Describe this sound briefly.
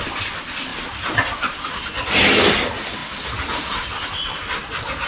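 Dogs panting.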